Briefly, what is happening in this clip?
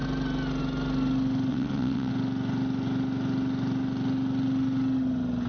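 GM Detroit Diesel 1-71 single-cylinder two-stroke diesel running, its rapid firing pulses coming evenly.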